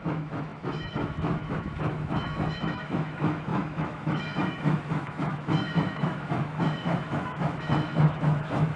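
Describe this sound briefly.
Steam locomotive drawing near at low speed, its exhaust chuffing in a steady, even beat that grows louder as it approaches.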